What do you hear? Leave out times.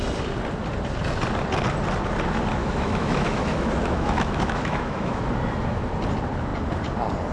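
Steady city street noise: traffic on the road and a low rumble of rolling along the pavement.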